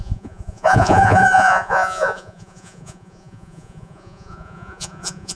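A rooster crowing once, loud, starting about half a second in and lasting about a second and a half, with a fainter crow later on. A few sharp clicks come near the end.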